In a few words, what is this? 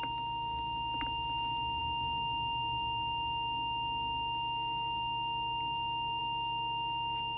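test tone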